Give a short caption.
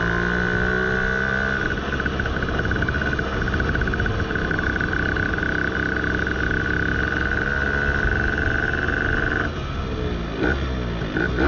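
Tuned 70cc two-stroke engine of a Zündapp moped under way, its pitch climbing and falling back again and again as it revs up through the gears, with short breaks where it drops. A steady high whine rides over it and cuts out at those breaks.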